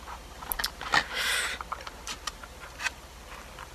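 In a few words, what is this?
eating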